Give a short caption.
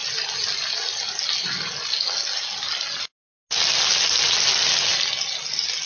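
Chicken masala with tomatoes sizzling in oil in a flat black pan.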